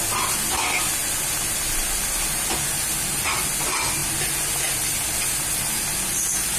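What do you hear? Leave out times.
Chopped ridge gourd sizzling steadily in a clay pot, with scattered knocks and clinks against the pot.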